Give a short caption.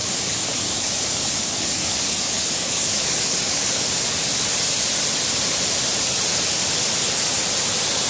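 River whitewater rushing steadily over a waterfall, getting gradually louder through the clip.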